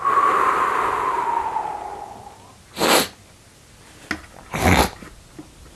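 A man breathing out slowly and audibly, with a faint whistling tone that drifts downward. Then comes a sharp sniff about two and a half seconds in, and another, louder one about four and a half seconds in.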